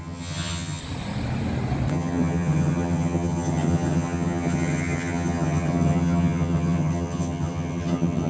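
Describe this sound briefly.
Mack GU garbage truck with a Leach rear-loader body.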